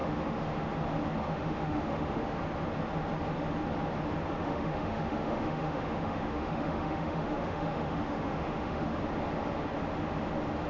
Sound effects > Other mechanisms, engines, machines
250812 105554 PH Large ventilation system
Large ventilation system. (loopable) I recorded this large ventilation system from the fitting room of Unitop department store, located near Calapan city (Oriental Mindoro, Philippines). Recorded in August 2025 with a Zoom H6essential (built-in XY microphones).